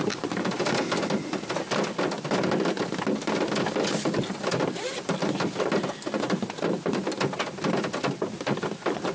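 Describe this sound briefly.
Heavy rain with large drops pattering irregularly on the car's roof and windscreen, heard from inside the cabin.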